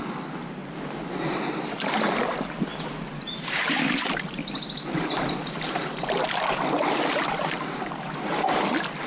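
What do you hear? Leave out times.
Water splashing and sloshing in irregular bursts as a hooked perch, well over a pound, is drawn to the bank and landed.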